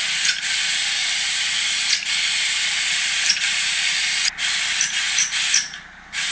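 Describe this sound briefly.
Gravity-feed compressed-air paint spray gun hissing as it sprays paint.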